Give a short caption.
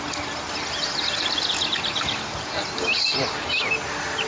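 Small birds chirping and trilling over steady outdoor background noise.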